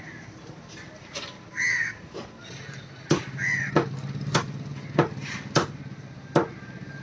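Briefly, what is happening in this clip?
Heavy butcher's cleaver chopping country chicken into pieces on a wooden log block.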